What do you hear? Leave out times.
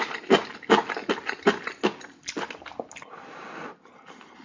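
Close-miked eating sounds of spicy ramen noodles in broth.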